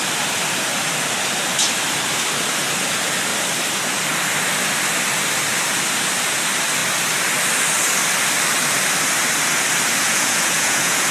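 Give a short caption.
Hangar foam fire-suppression system discharging through floor grate nozzles.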